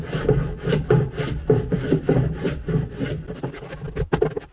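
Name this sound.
wood rubbing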